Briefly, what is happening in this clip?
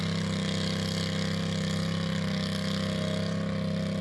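Cub Cadet garden pulling tractor's engine running steadily at high throttle as it drags a weight-transfer pulling sled down the track.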